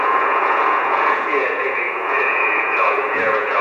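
A distant station's voice coming over HF single-sideband through the Yaesu FT-1000 transceiver's speaker: narrow and muffled, under a haze of static, with a thin steady whistle at the start.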